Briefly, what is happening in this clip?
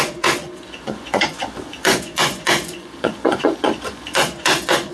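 Iron hammer striking a gouge to chop a round recess into a hardwood plane body. The strikes come in quick runs of three to six sharp blows, with short pauses between runs.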